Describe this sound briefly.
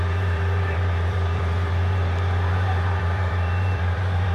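Heavy construction machinery engine running steadily, a low drone that does not change, with a few faint short high tones over it.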